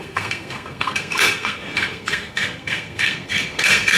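A run of small clicks and snaps as the junction box inside a water purifier is prised open by hand, irregular, a few a second, louder near the end.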